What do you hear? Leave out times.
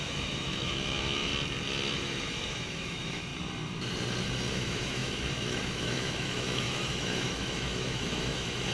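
Several small pit bike engines running at once, their pitches rising and falling as the riders rev.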